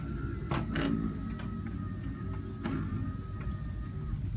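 1995 Honda Accord power antenna motor running as it pulls the new toothed mast cable down into its housing. It makes a steady whine that stops shortly before the end, with a few sharp clicks along the way.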